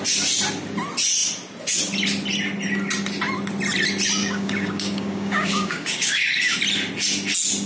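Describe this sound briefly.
Budgerigars chattering: a steady stream of short, sharp chirps and squawks.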